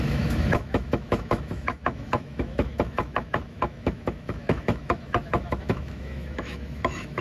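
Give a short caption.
Steel meat cleaver chopping braised pork carnitas on a plastic cutting board.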